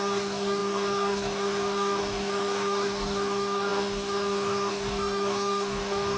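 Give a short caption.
Haas CNC mill semi-finishing a hardened-steel knife blade bevel with a ball end mill: a steady spindle whine under the hiss of the air blast cooling the cut.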